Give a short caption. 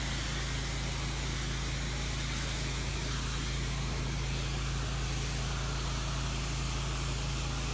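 3500 PSI, 9 GPM hot-water pressure washer blasting a driveway: a steady hiss of the high-pressure jet striking the pavement over a constant low drone of the machine's engine and pump.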